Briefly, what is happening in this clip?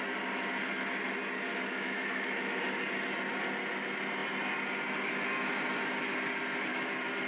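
Lionel O-gauge model freight train running steadily on three-rail track: cars rolling by with wheel noise, over the steady droning diesel engine sound of the Lionel Legacy Union Pacific ES44 locomotives.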